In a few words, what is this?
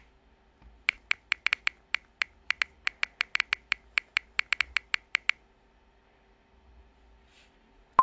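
smartphone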